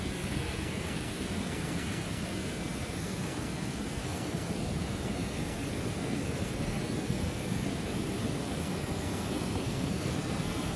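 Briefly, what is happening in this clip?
Small forest waterfall cascading over rocks.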